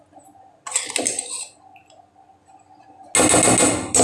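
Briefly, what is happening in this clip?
Steel kitchen utensils clattering and scraping, a spoon against a stainless steel pan.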